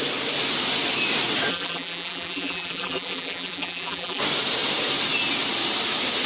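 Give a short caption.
Packing-line machinery running steadily, a loud continuous mechanical rattle and hiss, with a few sharp clicks and faint short high squeaks scattered through it.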